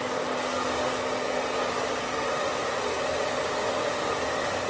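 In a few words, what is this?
hair dryer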